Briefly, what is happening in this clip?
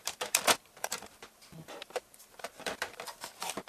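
Plastic makeup compacts clicking and clacking against one another and against the clear acrylic drawer as they are packed back into rows.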